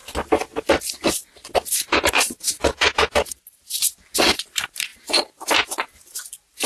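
Handling noise from gloved hands working on a knife's metal tang and parts on a wooden surface: a run of crunchy rustling and scraping with small clicks, then a few separate sharp clicks and knocks.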